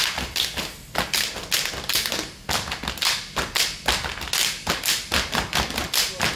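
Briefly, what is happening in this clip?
Saman dance body percussion: a row of kneeling dancers clapping their hands and slapping their bodies in unison. The claps and slaps come in quick rhythmic flurries, broken by a couple of short pauses.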